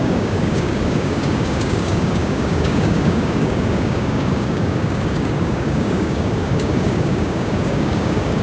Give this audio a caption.
Larun Mountains Low QuietWind
Vent doux sur les montagnes de La Rhune, pays Basque.
Quiet wind over Larun mountains, Basque country.
Recorded w/ Schoeps MSTC64 ORTF & Sound Devices 633
wind, montagnes, quiet, pais-basco, mountains, rhune, larun, euskadi, pays-basque, fied-recording